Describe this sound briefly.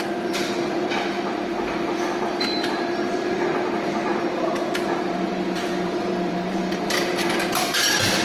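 Coin-operated bar slot machine humming steadily, with its game sounds over a noisy background.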